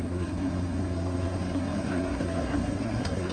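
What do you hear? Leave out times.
Volvo EC210 excavator's diesel engine and hydraulics running steadily under load while it digs and loads rock. Rock clatters and scrapes several times as the bucket bites into the stockpile and tips its load into the dump truck's bed.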